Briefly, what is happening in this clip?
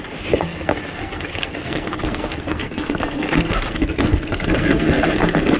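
Trek mountain bike rattling over rocky singletrack: tyres crunching on loose rock and gravel, the frame and drivetrain clattering continuously, with sharp knocks at a few bigger bumps.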